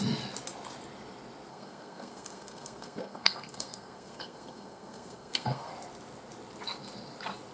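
A person slurps ramen noodles in one short, loud burst. Then comes quieter chewing with a few soft, wet clicks and smacks.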